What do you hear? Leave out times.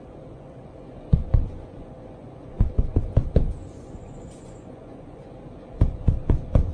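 A hand patting a mattress through its bedspread: clusters of quick dull thumps, two to six pats at a time, with pauses between, patting to call a dog over.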